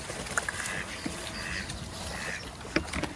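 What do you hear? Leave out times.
Swans and ducks feeding on the water: scattered sharp snaps and splashes over a steady low rumble of water, with duck calls.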